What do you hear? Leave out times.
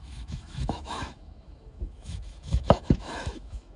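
A large knife slicing through an orange on a wooden cutting board: rasping cuts through the peel and flesh, each ending in a sharp knock of the blade on the board, several times over.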